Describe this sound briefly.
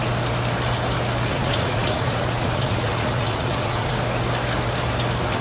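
Water trickling and splashing in a recirculating hydroponic tomato system, over a steady low hum.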